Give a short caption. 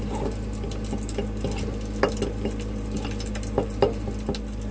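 A spoon stirring and scraping in a small glass bowl, with scattered light clinks, over a steady low hum.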